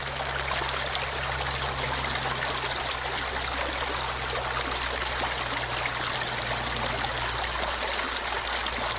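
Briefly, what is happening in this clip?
Shallow stream water running and trickling over rocks in a steady, unbroken rush.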